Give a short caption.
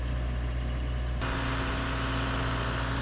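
Engine of heavy digging equipment running steadily, with a whine that shifts in pitch now and then and a few short knocks at intervals.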